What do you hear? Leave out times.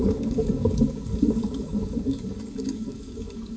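Underwater reef ambience.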